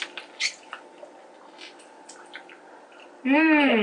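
Soft, scattered clicks and rustles of candy being picked up and handled on a table, a few seconds of small handling noises.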